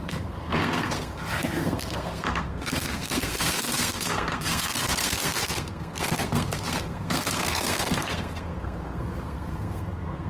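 Tissue paper crinkling and rustling in a run of bursts as a cardboard shoebox is opened and the wrapping pulled back from the sneakers. The rustling stops about eight seconds in.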